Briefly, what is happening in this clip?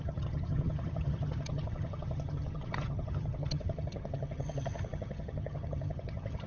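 Seawater lapping and sloshing around the bamboo stilts of a bagan fishing platform, over a steady low rumble, with a few light clicks.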